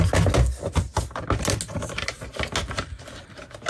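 Irregular taps and clicks of craft supplies (paper pieces and tools) being handled on a work table, in a quick, uneven run.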